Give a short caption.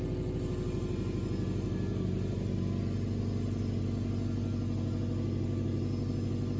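2017 Subaru WRX STI's turbocharged 2.5-litre EJ257 flat-four boxer engine idling steadily. It is warming up toward operating temperature on freshly changed oil.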